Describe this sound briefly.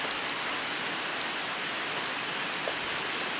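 Steady rain falling: an even hiss with a few scattered sharper drips.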